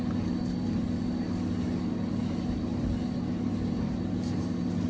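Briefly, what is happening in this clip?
Steady low background hum with a faint thin whine above it, unchanging throughout; no distinct crochet or handling sounds stand out.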